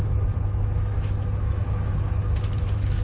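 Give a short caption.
Cabin noise of a Virgin Trains Class 390 Pendolino electric train running at speed: a steady low rumble of wheels on rail with a constant hum and scattered faint clicks.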